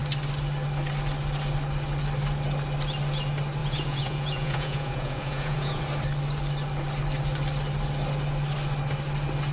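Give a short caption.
Small electric motor of a model concrete mixer truck running with a steady low hum.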